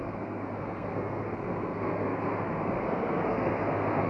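Steady rushing blizzard wind that slowly grows louder from about halfway through, with a low steady hum underneath.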